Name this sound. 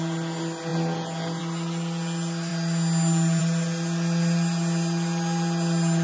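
car polisher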